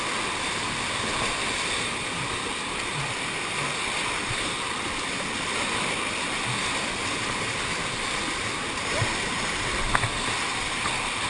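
Whitewater rushing and churning around a kayak surfing in a river hole: a steady roar of foaming water. Two short knocks come about nine to ten seconds in.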